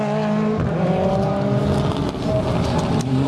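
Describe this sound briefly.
Mini rally car's engine driven hard through the gears.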